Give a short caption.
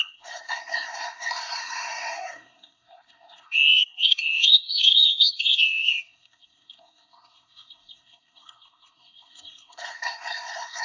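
Oriental magpie-robin singing.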